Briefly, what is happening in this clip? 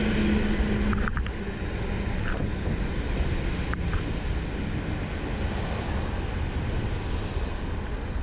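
Wind rumble on the microphone and road noise from a ride on an electric kick scooter in city traffic.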